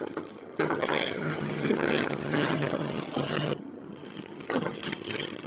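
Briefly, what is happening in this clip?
Camping gear being handled in snow: clunks, clicks and rustles as a small portable propane heater and its propane cylinder are picked up and moved.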